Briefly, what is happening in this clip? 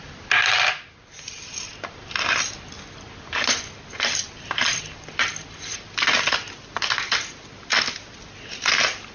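Aluminium foil crinkling as it is torn off and pressed over a glass baking dish.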